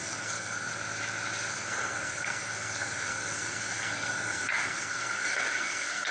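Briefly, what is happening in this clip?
Steady hiss of water spraying from a hose onto wet paving tiles.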